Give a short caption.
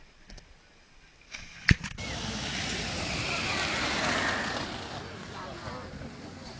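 Steady wind rushing over a helmet-mounted camera's microphone during a parachute descent over the landing field.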